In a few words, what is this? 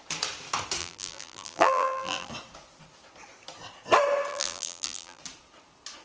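dog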